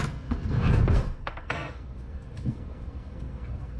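Metal kitchenware clattering and clinking: a spoon, a mesh strainer and a steel bowl being handled on a countertop. The clatter is loudest about a second in, then settles into quieter handling noise.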